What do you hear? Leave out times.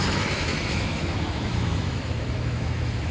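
A light truck drives past close by.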